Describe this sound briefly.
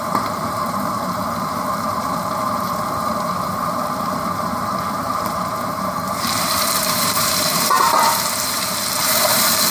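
Spring-onion stalks and prawns frying in oil in a covered wok, a steady muffled sizzle.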